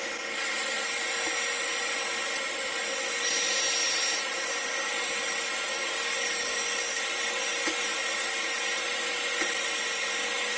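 Hot-air rework station blower running steadily at 330 degrees, heating a small chip to desolder it from a tablet motherboard: a steady rush of air over a fan hum, briefly louder about three and a half seconds in.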